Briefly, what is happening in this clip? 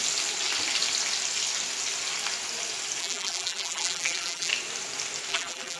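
Chopped onions frying in hot oil with cumin seeds in a metal kadai: a steady sizzle with small crackles, slowly fading as the onions settle in the oil.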